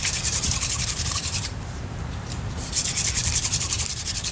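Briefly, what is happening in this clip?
Hand-drill friction fire: a wooden spindle is spun back and forth between the palms.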